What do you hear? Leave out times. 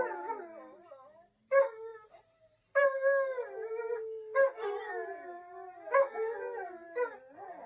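Several dogs howling together, their long howls overlapping and gliding up and down in pitch.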